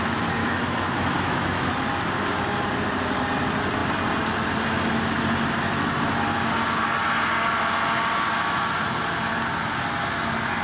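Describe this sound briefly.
AEC Mercury dump truck's diesel engine running as the loaded lorry moves slowly over rough ground.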